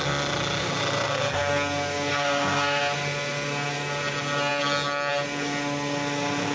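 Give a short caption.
CNC router spindle running with a small end mill cutting a round pocket into a wooden offcut.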